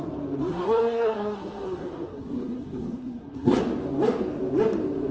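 Toyota TS010 Group C race car's naturally aspirated V10 warming up: one slow rev about half a second in, then, from about three and a half seconds in, sharp throttle blips about twice a second.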